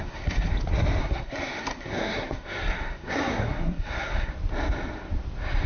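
A climber's hard, heavy breathing from exertion on a steep rock scramble, breath after breath about once a second, over a low rumble.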